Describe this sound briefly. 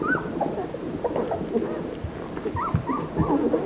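Ten-day-old Hovawart puppies squeaking and whimpering in short rising and falling squeals, with wet licking and smacking clicks as the mother dog washes them.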